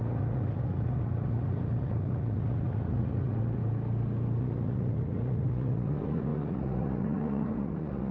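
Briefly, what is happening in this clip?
Snowmobile engine running under way at a steady speed.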